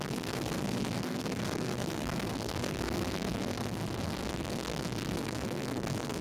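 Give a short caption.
Open-cockpit biplane's radial engine and propeller running steadily in flight, a constant loud drone heard from the cockpit under heavy wind rush on the microphone.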